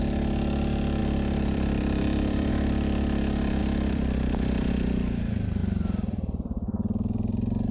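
Off-road vehicle's engine running steadily under way. About five seconds in its pitch drops as it slows down, and the sound cuts off suddenly near the end.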